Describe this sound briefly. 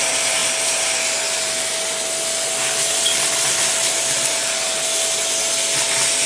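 Shark vacuum running with its crevice tool sucking up a pile of sequins and confetti from carpet: a steady motor whine with one constant tone, and a crunchy crackle of pieces being drawn up the tool.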